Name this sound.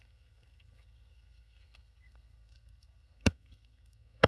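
knife chopping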